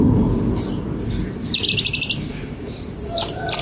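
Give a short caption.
Owl chick calling for food.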